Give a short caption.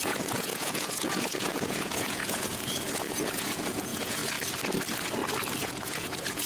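Sea and wind rushing past a fishing boat under way, with irregular knocks and thumps on the deck.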